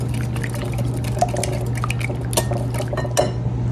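Raw eggs being whisked in a glass mixing bowl: a utensil clicks and taps against the glass in quick, irregular strokes through the liquid, with one louder clink about three and a half seconds in.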